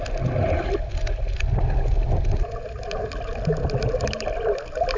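Underwater sound picked up by a GoPro camera while snorkeling: a muffled, steady rumble of moving water with many scattered sharp clicks and crackles.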